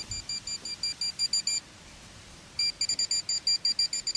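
Handheld metal-detecting pinpointer beeping in short, high-pitched pulses that quicken as the probe closes in on a buried target. The beeps stop for about a second in the middle, then speed up again until they nearly merge into one steady tone.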